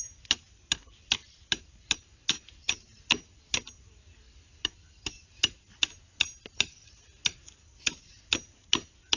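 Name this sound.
chainsaw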